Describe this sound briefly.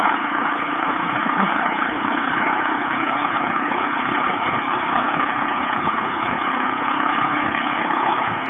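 Motorcycle engine running steadily at cruising speed, with wind and road noise picked up by a camera mounted on the bike.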